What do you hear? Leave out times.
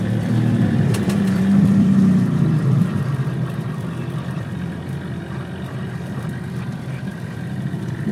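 Four-wheel-drive vehicle's engine, heard from inside the cab, revving under load while wading through deep floodwater.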